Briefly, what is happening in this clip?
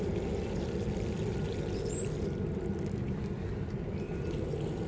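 Water pouring steadily from a plastic watering can onto soil and straw mulch, soaking newly transplanted seedlings.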